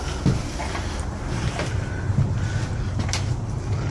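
Footsteps and a few short knocks on old wooden floorboards, the sharpest knock about half a second in, over a low rumble of movement.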